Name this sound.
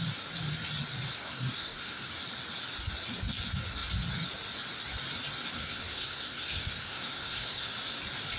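rain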